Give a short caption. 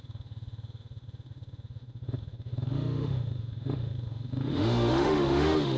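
Off-road trail motorcycle engine running low.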